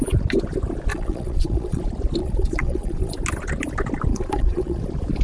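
Pot of water boiling for instant noodles: a steady low bubbling rumble with scattered light clicks and ticks.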